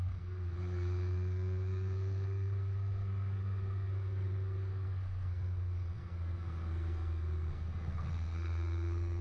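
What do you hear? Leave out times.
Stock exhaust of a Kia Elan's naturally aspirated 1.8-litre four-cylinder engine while driving. The engine note rises and falls with the throttle, with a few short dips along the way.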